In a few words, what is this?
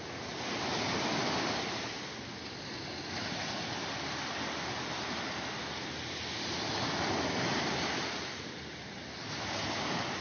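sea waves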